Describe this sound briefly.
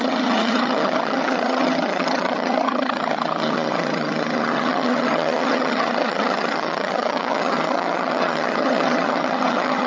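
Helicopter running at a mountain helipad: a steady, unbroken rotor-and-engine noise with a few low steady tones, holding the same loudness throughout.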